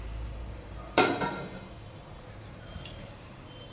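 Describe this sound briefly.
Stainless-steel lid set down onto a stainless-steel sauté pan.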